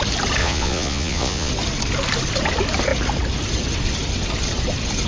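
Water trickling and lapping, with a steady low wind rumble on the microphone and a few faint clicks.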